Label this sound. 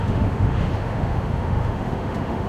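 traffic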